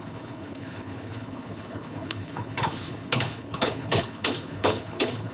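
A metal ladle rapping about nine times on the rim of a stainless steel pot, roughly three sharp ringing knocks a second, starting about halfway through. Under it is a steady low hum.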